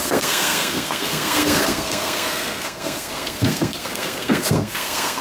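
Cardboard scraping and rustling as a boxed telescope is slid out of its outer shipping carton, with a few knocks of box against box about three and a half and four and a half seconds in.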